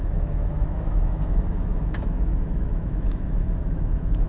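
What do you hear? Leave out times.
Steady low rumble of a car driving along a sealed highway: engine and tyre road noise, with a few faint clicks.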